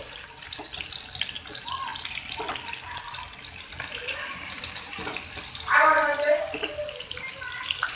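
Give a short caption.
Hilsa fish pieces frying in hot oil in a pan, a steady sizzle, while they are turned over with metal tongs.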